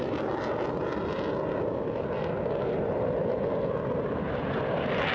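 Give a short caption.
F-15 Eagle's twin jet engines heard as a loud, continuous roar as the fighter flies past, with a swirling, phasing tone that sweeps up and down as its distance changes.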